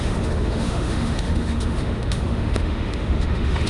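Steady low rumble of wind buffeting the microphone outdoors, with a few faint clicks.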